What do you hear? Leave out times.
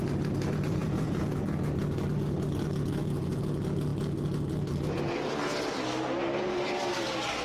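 NASCAR Cup cars' V8 engines.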